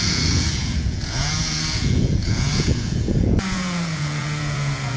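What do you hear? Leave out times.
Chainsaw cutting through a fallen tree branch, its engine revving up and down as it bites into the wood.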